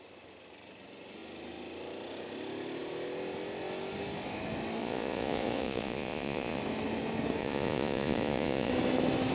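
Kawasaki Versys-X 300's parallel-twin engine accelerating hard: its pitch climbs through one gear, drops at an upshift about five and a half seconds in, then climbs again to another shift near the end. Wind noise builds as speed rises.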